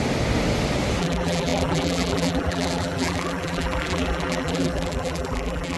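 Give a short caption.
Surf washing onto the beach.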